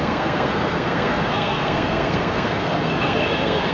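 Steady, loud background noise of a busy airport drop-off forecourt: traffic and indistinct voices blended into an even din.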